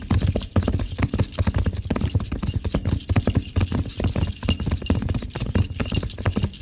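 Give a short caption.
Two horses galloping, a rapid, dense run of hoofbeats.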